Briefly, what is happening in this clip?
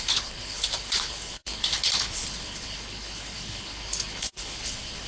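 Typing on a computer keyboard in bursts.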